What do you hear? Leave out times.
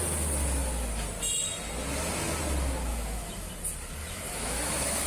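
Street water-sprinkler truck passing close by, its engine running under a loud, steady hiss of water jetting from its spray nozzles onto the road.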